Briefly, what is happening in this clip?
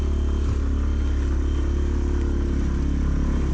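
Aprilia scooter engine running as it rides over a rough, muddy road.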